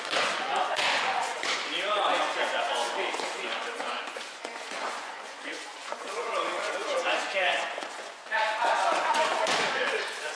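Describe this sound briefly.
Volleyballs being struck, caught and bouncing on a hard gym floor, giving sharp slaps and thuds at irregular intervals that echo in a large hall. Scattered voices of players talking and calling run under them.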